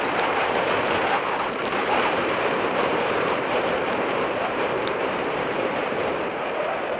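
Mountain bike ridden fast along a dirt singletrack: a steady rush of wind on the onboard camera's microphone mixed with tyre and trail rumble, with a few small rattles and knocks from the bike, one about four and a half seconds in.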